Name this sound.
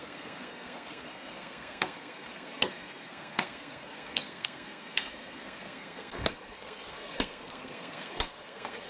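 machete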